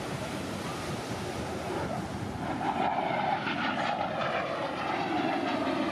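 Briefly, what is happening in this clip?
Jet fighter flying past, an F-16 of the U.S. Air Force Thunderbirds.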